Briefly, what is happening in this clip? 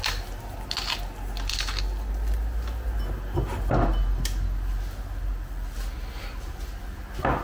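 Kitchen handling sounds during food preparation.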